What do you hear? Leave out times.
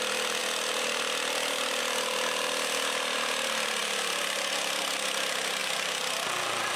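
Stock garden tractor engine running hard at full throttle while pulling a weight-transfer sled.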